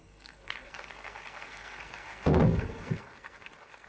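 Crowd applauding, with a single loud thump about two and a half seconds in; the clapping fades toward the end.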